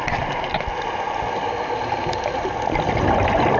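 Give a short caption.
A scuba diver breathing underwater through a regulator.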